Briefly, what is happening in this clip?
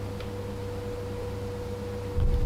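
Steady electrical hum with a constant tone in the recording.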